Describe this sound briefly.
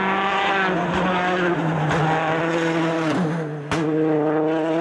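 Rally cars driven hard one after another. Each engine's pitch climbs and drops back with every gear change as the car accelerates past, and there are abrupt jumps where one car's pass gives way to the next.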